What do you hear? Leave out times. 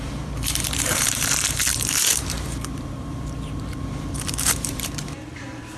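Thin plastic film seal being peeled off a plastic takeaway tub, crinkling and tearing in short crackly bursts; the seal is stuck on very firmly.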